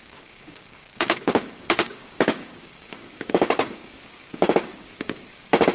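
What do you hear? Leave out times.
Gunfire in a military exercise.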